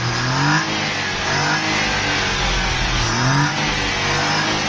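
Maruti Suzuki Alto 800's three-cylinder petrol engine being revved, its pitch rising and falling in about three blips of the throttle.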